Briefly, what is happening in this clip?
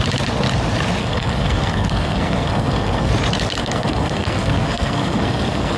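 Wind buffeting a microphone that has no windsock, while a bicycle rolls along a sandy, gritty path.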